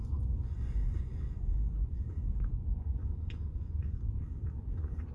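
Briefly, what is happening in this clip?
A person biting into and chewing a marinara-soaked breaded chicken sandwich: soft, wet chewing with small scattered mouth clicks over a steady low hum.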